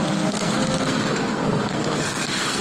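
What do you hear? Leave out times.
N scale model trains running on the layout track: a steady rushing rattle of small metal wheels and motors.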